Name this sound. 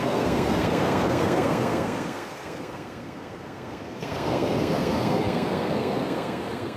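sea waves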